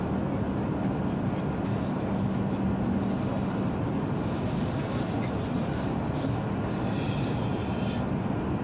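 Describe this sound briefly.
Cabin noise inside an E7-series Shinkansen pulling away from a station and gathering speed: a steady low hum under running noise.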